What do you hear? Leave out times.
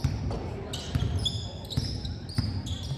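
A basketball bouncing repeatedly on a hardwood gym floor during play, heard in the echo of a large gym, with voices of players and spectators throughout.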